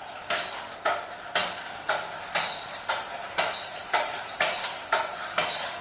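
Air-powered toy RC car's piston engine running slowly at low pressure, its slider valves venting air in an even rhythm of puffs and clicks, several a second with a stronger one about once a second.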